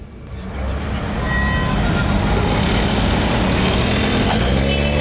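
Town street traffic: car and truck engines running and passing, with general street noise, fading in over the first second. There is a brief sharp click about four and a half seconds in.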